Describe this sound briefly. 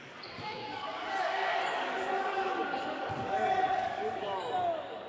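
A basketball being dribbled on a sports-hall court, with players' and spectators' indistinct shouts and calls echoing through the hall.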